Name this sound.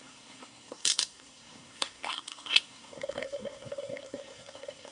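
cicada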